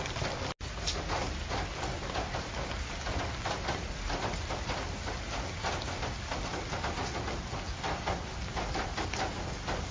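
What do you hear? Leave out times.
Steady rain falling on a garden of potted plants, with many separate drops heard striking close by.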